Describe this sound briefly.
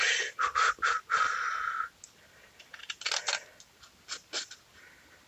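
Paper being handled and cut.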